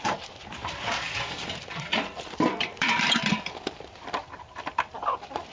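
Chickens clucking, mixed with clanks of a galvanized metal chicken waterer being pulled apart and set down, and footsteps on gravel. The loudest clank comes about two and a half seconds in and rings briefly.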